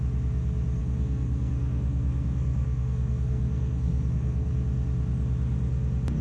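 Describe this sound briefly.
Tadano crane's diesel engine running steadily, heard from inside the operator's cab as a loud, even low hum with a fast pulse.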